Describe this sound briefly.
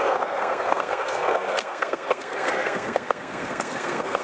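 Skateboard wheels rolling over concrete, with sharp clacks and knocks from the board.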